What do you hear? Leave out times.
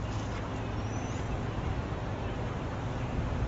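Outdoor pond-side ambience: a steady low rumble under an even hiss.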